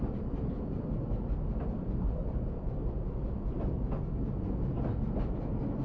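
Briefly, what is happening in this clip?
Narrow-gauge railway carriage running along the track, its wheels rumbling steadily with clickety-clack over the rail joints and points.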